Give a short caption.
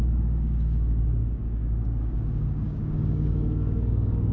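2021 RAM 1500 TRX's supercharged 6.2-litre Hemi V8 running while the truck is driven.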